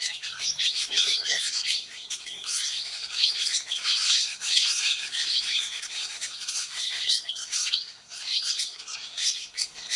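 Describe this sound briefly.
Plum-headed parakeets squabbling.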